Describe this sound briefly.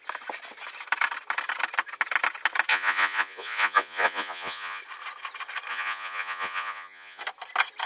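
Hand ratchet wrench clicking rapidly in spells, with metal tool clinks and rattles, as the bolts of a car's left engine mount are worked loose.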